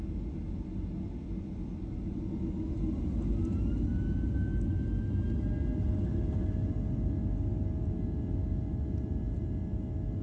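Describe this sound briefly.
Boeing 737 CFM56 jet engines heard from inside the cabin over the wing.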